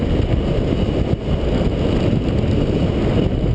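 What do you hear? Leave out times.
Wind buffeting a helmet-mounted action camera on a fast downhill mountain-bike run, mixed with the bike's rattle and the tyres over rough, rocky dirt, with a few sharp knocks from bumps.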